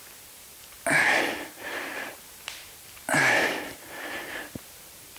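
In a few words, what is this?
breathing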